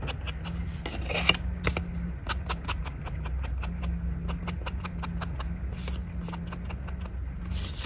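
Ink pad tapped repeatedly against the edges and corners of paper card pieces to distress them with ink: a run of quick, light taps, several a second.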